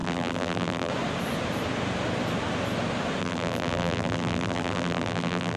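The Iguazu Falls cascades, a very large waterfall, making a steady, unbroken rush of falling water.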